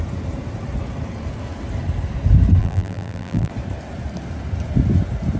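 Steady hiss of small hail pellets falling outdoors, with wind buffeting the microphone in low gusts about two and a half, three and a half and four and a half seconds in.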